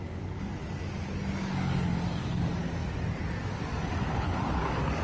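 Street traffic: the steady rumble of road vehicles, with one engine's hum swelling up about one and a half seconds in as it passes close.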